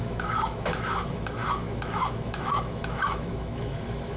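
Hand file scraping across the briar bowl of a tobacco pipe in short arcing strokes, about two a second, blending a ridge into the bowl's shape; the strokes stop about three seconds in.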